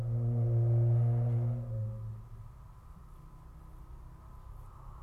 Un étroit tunnel voûté qui sert de passage piéton sous la voie ferrée, recherche de la résonance en chantant, passage d'un train.
Auvergne-Rhône-Alpes, France métropolitaine, France, 27 August 2022